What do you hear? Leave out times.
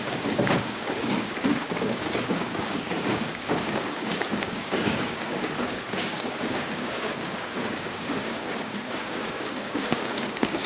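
Steady rain falling, a dense patter of drops hitting hard surfaces.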